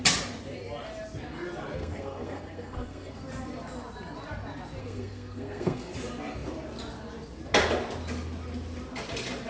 Le Plateau-Mont-Royal, Montreal, QC, Canada - Cafe Rico
Recording of inside activity at Cafe Rico.